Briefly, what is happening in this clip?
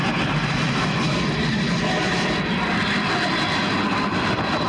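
Freight train rolling past close by: a steady, loud roar of steel wheels on the rails.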